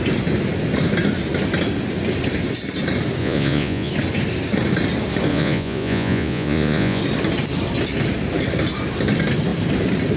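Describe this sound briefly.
Freight train of boxcars rolling past close by: a steady rumble and rattle of steel wheels on the rails, with a few brief high wheel squeals.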